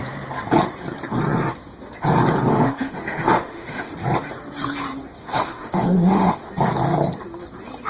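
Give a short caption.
Dogs play-fighting, growling in short irregular bursts throughout.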